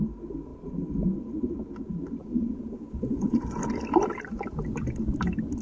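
Moving water churning and gurgling in a low, steady rumble, with small crackles and clicks joining about halfway through.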